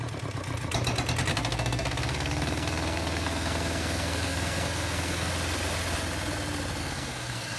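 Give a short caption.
Small diesel engine in a motorcycle frame running and being revved, without glow plugs and with the CVT not engaged. Its pulsing idle clatter speeds up and drops back a few times.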